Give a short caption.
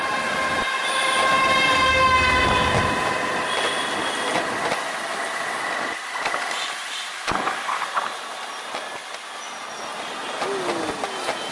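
Busy street traffic heard from a moving motorbike: horns honking again and again from the surrounding vehicles over a low engine rumble.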